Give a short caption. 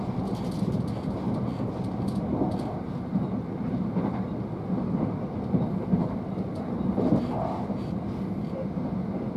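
Cabin running noise of a Southern Class 377 Electrostar electric multiple unit at speed: a steady rumble of wheels on the rails with a low hum, and scattered clicks and knocks from the track.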